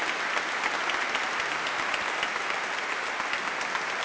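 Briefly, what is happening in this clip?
Congregation applauding.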